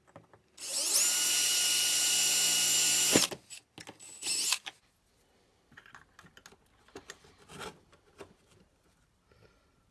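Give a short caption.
Cordless drill boring a small hole in a 3/8-inch cap.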